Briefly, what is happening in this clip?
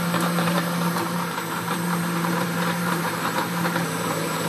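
Electric mixer grinder running steadily at full speed, blending a mango milkshake of mango, milk and ice in its jar. The motor gives an even hum with a whine over it.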